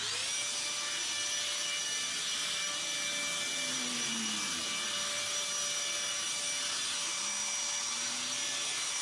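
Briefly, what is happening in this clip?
Kaltmann Titanium KTI-ODL2X20V 40V cordless brushless leaf blower switched on and running steadily at speed.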